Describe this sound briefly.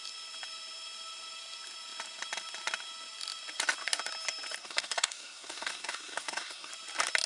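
Cast metal coins and clumps of moulding sand being knocked out of a wooden flask into a plastic tub.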